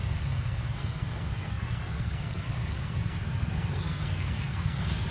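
Outdoor ambience: a steady low rumble under short high chirps that repeat every second or so, with a few faint clicks.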